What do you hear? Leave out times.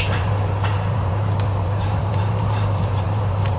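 Small clicks and rustles of hand-sewing: a needle and waxed thread being handled and pushed through leather and woven webbing.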